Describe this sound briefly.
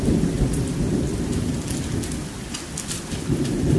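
Thunder from a strong thunderstorm.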